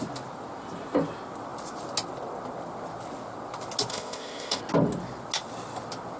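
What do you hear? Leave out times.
Scattered clunks and clicks of a folded fat-tyre e-bike being set onto a steel sliding rack in a pickup bed and the rails being handled.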